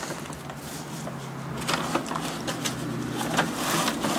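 Plastic carrier bag rustling and crinkling as it is handled and pulled open, a run of short, irregular crackles that gets busier about two seconds in.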